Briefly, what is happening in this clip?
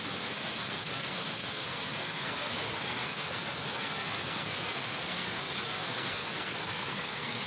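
Waterfall spilling down a rock face into a pool: a steady rushing hiss of falling water, getting gradually a little louder.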